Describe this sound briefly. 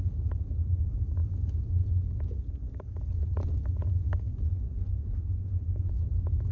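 Low, steady engine and road rumble inside a car's cabin as it pulls away and drives on a narrow road.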